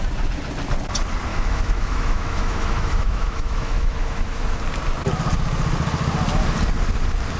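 Wind rumbling and buffeting on the microphone outdoors, with indistinct voices of a small group underneath.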